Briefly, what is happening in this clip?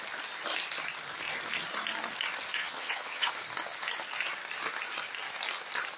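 Audience applauding: a dense, steady patter of hand claps, with some voices mixed in.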